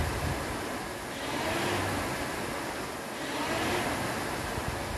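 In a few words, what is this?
rowing machine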